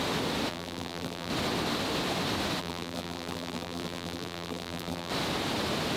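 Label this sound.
stream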